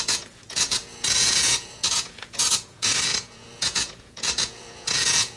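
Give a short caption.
An irregular series of short rasping scrapes, about a dozen strokes, each a brief hiss of friction with quiet gaps between.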